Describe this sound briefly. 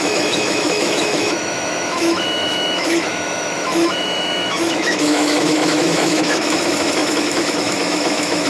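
3D printer's LDO stepper motors whining and buzzing at shifting pitches as the toolhead darts back and forth at high speed.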